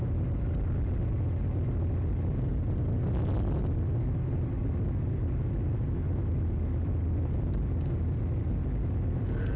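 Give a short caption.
Loud, steady low rumble of a moving vehicle.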